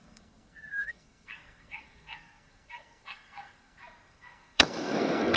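Hunting dogs barking again and again, with a short rising whistle about half a second in. About four and a half seconds in comes a sudden loud gunshot crack, followed by a second and a half of loud rushing noise broken by several sharp knocks.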